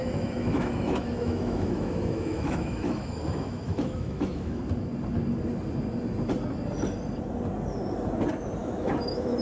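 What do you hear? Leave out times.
London Underground Northern line tube train running along the platform, with the wheels clattering over the rails and squealing, over a low rumble and held whining tones.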